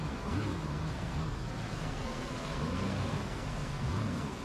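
Jet ski engine running on the water, its pitch rising and falling, under a steady rush of wind and water noise.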